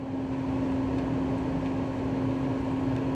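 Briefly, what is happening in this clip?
Steady electrical hum from a stationary 381-series limited express train standing at the platform.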